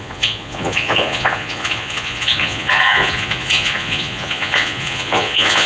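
Pointed gourd pieces dropped into hot oil in a kadhai, crackling and spitting in scattered bursts as they land, with the loudest burst about two and a half seconds in. Near the end the sizzle of the frying thickens into a steady crackle as a wooden spatula stirs them.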